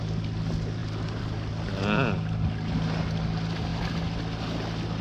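Boat engine running steadily, a constant low hum that holds its pitch, with a brief voice about two seconds in.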